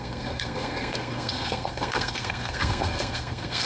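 A cardboard headphone box being opened and handled: scattered light clicks and taps over faint rustling of packaging.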